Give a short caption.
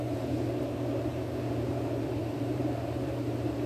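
Steady low mechanical hum.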